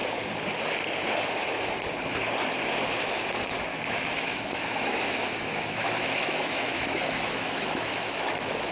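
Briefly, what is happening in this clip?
Water rushing along a sailing catamaran's hulls and wind on the microphone as it moves under way, over a low steady hum.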